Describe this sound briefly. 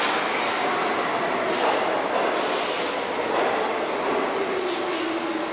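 New York City Subway train pulling into an underground station: a steady rumble of wheels on rail with many short clicks as the cars pass.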